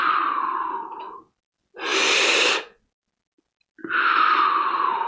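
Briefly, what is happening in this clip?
A man taking deep, audible breaths during a breathing exercise: a long breath that fades out, a short one.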